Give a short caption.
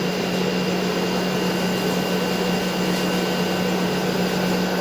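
Steady mechanical hum with one constant low tone and a few fainter high tones over a steady noise bed, unchanging throughout.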